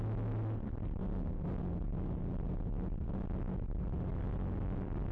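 Škoda Felicia rally car's 1.3-litre four-cylinder engine running hard at fairly steady revs, heard from inside the cabin over loud road and tyre noise.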